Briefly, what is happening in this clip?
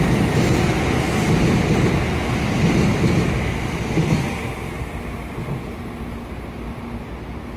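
N700S Shinkansen train pulling out of the platform, its cars running past close by with a steady rolling rumble from the wheels and a few brief rushes of hiss.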